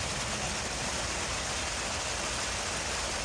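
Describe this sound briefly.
Steady hiss of falling rain and running stream water, with a low rumble of distant traffic underneath.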